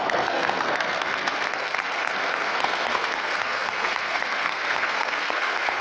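Large audience applauding: dense, steady clapping from many hands.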